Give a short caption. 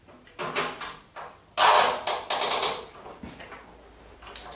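A handful of short scraping or sliding noises.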